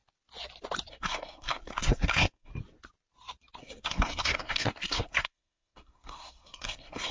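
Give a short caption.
Puppy chewing and crunching watermelon, in several bursts of crunching with short pauses between.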